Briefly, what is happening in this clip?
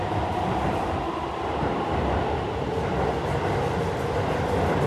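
Chiba New Town Railway 9200 series electric train accelerating away from an underground platform. The inverter-driven traction motors whine, rising in pitch as it gathers speed, and the rumble of wheels on rail grows louder as the cars pass.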